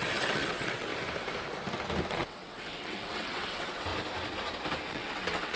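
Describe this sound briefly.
Hornby OO gauge model HST power cars running on model railway track: a motor whirring under a dense clatter of small wheel clicks over the rail joints, getting louder and quieter as the train passes and turns away.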